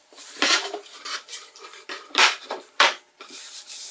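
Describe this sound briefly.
A few short, soft knocks and rubs of plywood pieces being set in place on a table saw's top.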